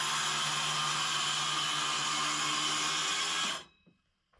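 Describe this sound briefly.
Power saw cutting wood, running at a steady pitch.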